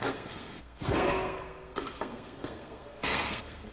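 A car door shut with a heavy thud about a second in, followed by a sharper single knock near the end.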